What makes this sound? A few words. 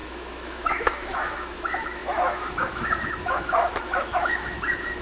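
animal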